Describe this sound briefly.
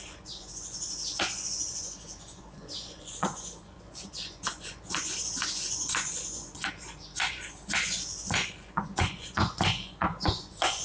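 Kitchen knife cutting cucumber on a wooden chopping board.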